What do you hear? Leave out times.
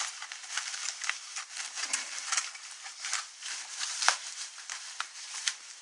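Plastic bubble wrap being handled and pulled off a small item, crinkling and crackling with many irregular sharp clicks.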